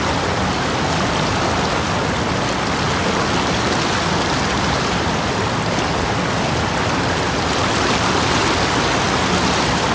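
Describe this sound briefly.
Small stream's water rushing steadily, an even wash of running-water noise.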